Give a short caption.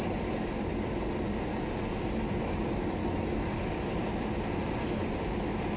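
A car driving at a steady speed: even engine hum and road noise, heard from inside the moving car.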